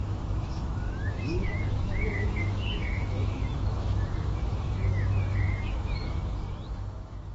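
Outdoor ambience of several small birds chirping over a low steady rumble, the whole fading out near the end.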